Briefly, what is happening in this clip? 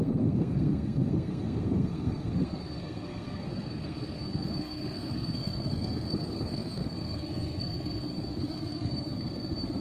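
PKP class EP07 electric locomotive hauling an intercity train as it approaches: a steady rumble.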